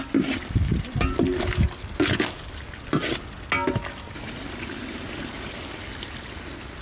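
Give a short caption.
A spatula scraping and knocking through a thick, sizzling lobster masala in a large metal pot, giving a string of short scrapes.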